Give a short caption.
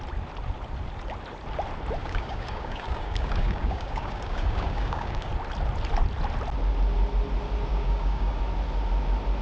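Wind and water noise with scattered crackles.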